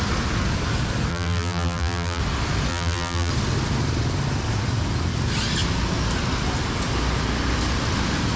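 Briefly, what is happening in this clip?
Steady sizzle of Chinese fried dough sticks deep-frying in a large wok of oil, over a constant low rumble of motorbike traffic, with a couple of light clicks.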